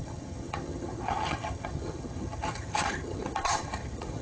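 Scattered hard plastic clicks and knocks as a DJI Phantom 3 SE quadcopter body and its flight battery are handled, with one sharp click about three and a half seconds in the loudest.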